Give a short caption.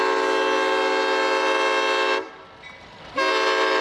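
Centercab diesel locomotive's air horn sounding the grade-crossing signal: two long blasts, a short one and a final long one. The locomotive runs with a steady rumble before and after the horn.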